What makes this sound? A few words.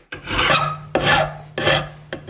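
file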